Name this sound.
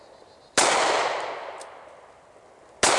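pistol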